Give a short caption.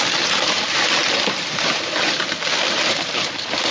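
Large fan-palm leaves rustling and swishing as the cut fronds are handled and dragged.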